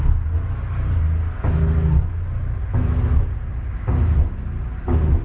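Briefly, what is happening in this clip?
An engine running with a steady low rumble, its pitch shifting a few times, with short knocks now and then.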